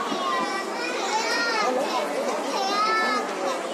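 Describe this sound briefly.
Young children's high-pitched chatter and calls as they play.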